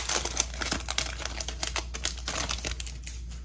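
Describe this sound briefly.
Foil wrapper of a Topps baseball card pack being torn open and crumpled by hand.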